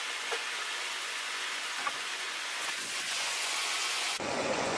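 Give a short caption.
Steady hiss of running water.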